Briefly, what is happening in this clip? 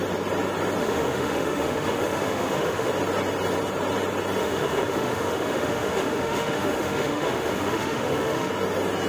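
Truck-mounted borewell drilling rig running steadily under load as it drills, its engine and air-blown drilling making a constant loud hum with no break.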